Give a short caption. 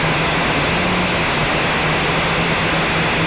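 Blade 180 QX quadcopter's electric motors and propellers running, heard up close through its onboard camera: a steady low hum over a loud rushing hiss.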